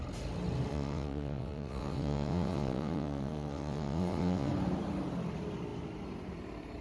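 Scania 560 Super 13-litre straight-six diesel engine running, revved up and back down twice, then settling back toward idle near the end.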